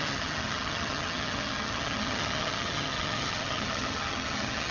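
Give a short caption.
Yanmar EF 393T four-wheel tractor's diesel engine running steadily under load while pulling a rotary tiller through flooded paddy mud.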